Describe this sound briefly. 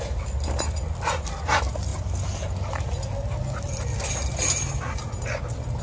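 Dogs playing together on leashes.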